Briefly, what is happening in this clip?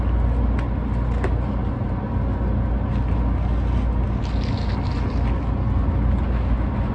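Plastic shrink-wrap crinkling and rustling as it is peeled off a vinyl LP sleeve.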